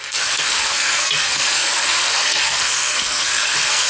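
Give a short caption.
Flour-dusted lamb chunks sizzling in hot oil in a stainless steel pan, a steady hiss with a few light clicks that slowly grows.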